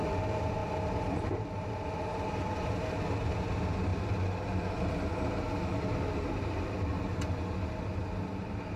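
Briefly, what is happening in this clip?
Dodge Ram pickup driving at road speed, heard from under the front end: tyre and road rumble with the steady running of the front axle and drivetrain turning with the wheels.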